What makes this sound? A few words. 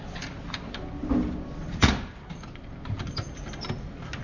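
locker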